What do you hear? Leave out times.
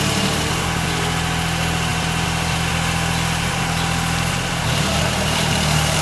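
Aquatic weed harvester's engine running steadily.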